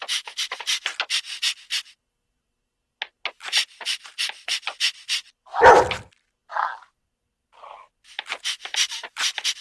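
English bulldog panting quickly, about five breaths a second, in three spells, with one loud bark about five and a half seconds in.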